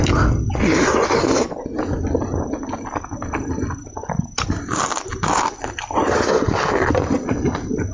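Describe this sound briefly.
A person eating a spoonful of rice and dal curry close to the microphone: wet chewing and mouth sounds, with a few sharp clicks.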